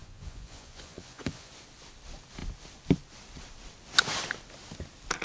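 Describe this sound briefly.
Handling noise from hands and clothing working a fish and a small ice-fishing rod.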